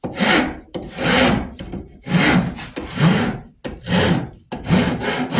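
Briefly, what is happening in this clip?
Steel flat file rasping across an oak bow handle held in a vise.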